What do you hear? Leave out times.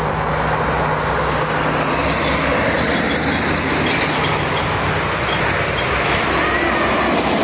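Intercity buses and other heavy traffic passing at speed on a highway: a loud, steady rush of engine and tyre noise.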